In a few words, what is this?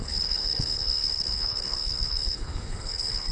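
model airplane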